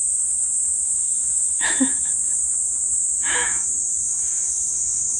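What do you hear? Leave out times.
Steady high-pitched chorus of insects. A few short sounds break over it.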